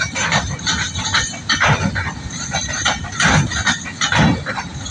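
Container wagons of a freight train rolling past at low speed, their wheels knocking and rumbling over the rail joints in uneven strokes about twice a second.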